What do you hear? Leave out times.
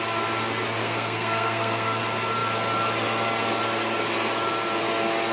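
Oleo-Mac/Cifarelli MB90 backpack power mist blower running steadily at full throttle: a two-stroke engine with its blower fan, misting disinfectant.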